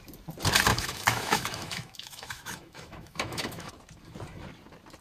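Prague Ratter dogs moving about in a wire playpen: irregular scuffling, rustling and light clattering of paws and bodies on the bedding and floor, busiest about half a second in.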